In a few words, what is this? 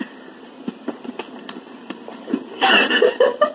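voice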